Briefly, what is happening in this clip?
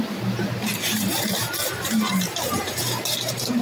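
Dry leaves, twigs and brush rustling and crackling in short irregular bursts as a small long-haired dog scrambles and pounces through the undergrowth.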